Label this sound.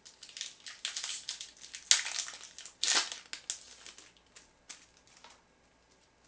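foil wrapper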